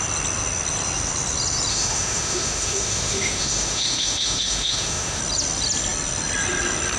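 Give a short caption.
Outdoor ambience of birds calling in short rapid bursts, over a steady high-pitched drone of insects.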